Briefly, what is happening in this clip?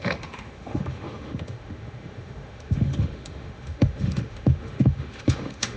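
Irregular clicks, taps and knocks of small hard plastic parts being handled while a Canon Selphy CP1300 photo printer is taken apart, over a low steady hum.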